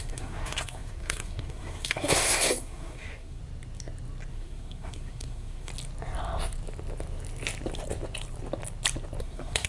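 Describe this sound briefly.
Close-miked eating sounds: wet chewing and lip smacking as a person eats curried mutton and rice by hand, with many small sharp mouth clicks.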